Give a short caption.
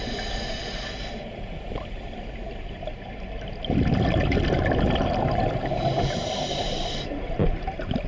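Scuba divers breathing through their regulators underwater.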